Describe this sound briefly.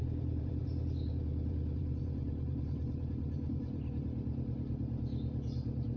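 Car engine breathing through a 4-1 header, straight pipe and Spoon N1 muffler, idling steadily and blipped up and down several times.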